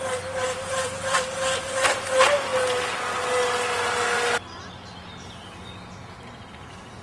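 Model speedboat's water-cooled Viper 700 brushless electric motor whining at a steady high pitch as the boat runs fast, with splashing of the hull on the water. It stops suddenly about four and a half seconds in, leaving quiet background.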